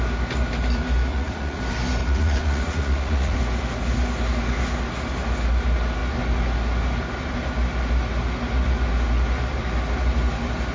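A steady low hum of some running machine, with faint thin whining tones held above it.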